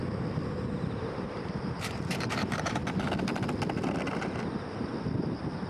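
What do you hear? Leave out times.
Wind buffeting the microphone.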